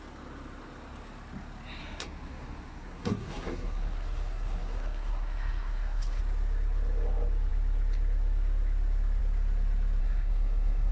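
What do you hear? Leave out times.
Fiat Fiorino van's engine running steadily.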